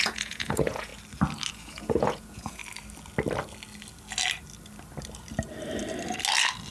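A man gulping milk from a small glass close to the microphone, one swallow about every half second to a second, with louder sounds near the end.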